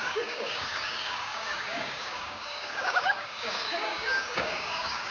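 Indistinct voices and background chatter in a large hall, over a steady hum of room noise, with a few brief high-pitched tones.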